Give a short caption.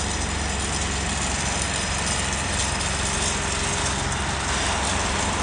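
Diesel engine of a Haulotte H21TX 4x4 boom lift running steadily while the raised telescopic boom is moved.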